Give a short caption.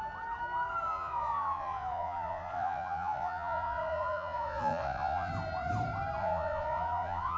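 Several emergency-vehicle sirens sounding at once, fast yelps and slower rising-and-falling wails overlapping without a break.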